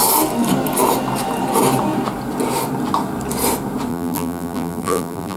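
Close-up eating sounds: miso soup with enoki mushrooms sipped from the bowl and chewed, with short sharp wet slurps and mouth noises about half a second, a half, one and a half, three and a half and four and a half seconds in.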